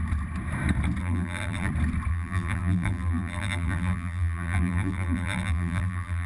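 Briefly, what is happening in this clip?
On-board sound of a racing double scull under way: water rushing along the hull, the oars working in their riggers, and wind buffeting the boat-mounted camera's microphone as a steady low rumble.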